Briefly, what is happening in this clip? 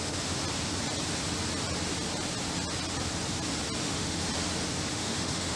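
Steady loud rush of a motor boat's churning wake water together with the steady low hum of its engines, unchanging throughout.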